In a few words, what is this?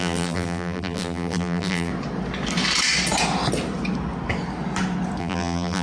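clatter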